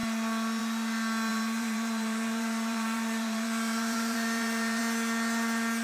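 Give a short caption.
Makita M9204 random orbit sander running at a steady, unchanging pitch. Its spinning sanding disc is held against a rubber sandpaper-cleaner block, which clears clogged, baked-on finish from the paper.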